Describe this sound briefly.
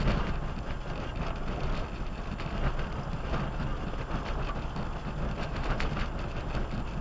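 4x4 SUV driving slowly over a rough dirt trail: a steady low rumble from the engine and tyres, with scattered knocks and rattles from rocks and the body.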